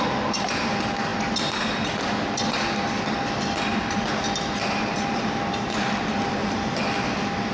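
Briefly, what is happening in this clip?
Steady hum and hiss of an indoor speed-skating hall, with scattered sharp clicks and knocks through it.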